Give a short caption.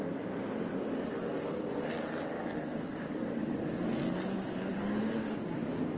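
Several supermodified race cars' V8 engines running together, their pitch rising and falling as the cars accelerate and lift around the oval.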